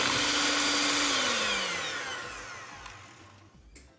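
Electric hand mixer running at speed with its beaters in cake batter, then switched off about one and a half seconds in, its whine falling in pitch and fading as the motor winds down.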